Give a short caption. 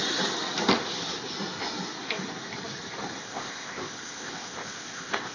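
GWR 2-6-2T prairie tank locomotive 4555 letting off a steady loud hiss of steam, with scattered metallic clicks and knocks.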